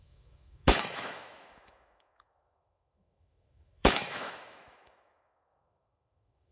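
Two shots from a Glock G40 10mm pistol, about three seconds apart, each a sharp report trailing off over about a second.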